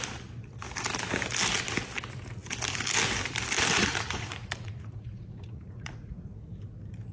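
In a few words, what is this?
paper packaging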